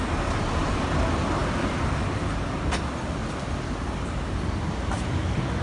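Steady city street traffic noise, with a car driving along the road close by. A couple of short sharp clicks stand out about halfway through and near the end.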